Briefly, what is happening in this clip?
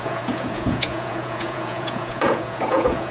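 Small scissors snipping thread ends off a small sewn fabric piece, with the fabric being handled.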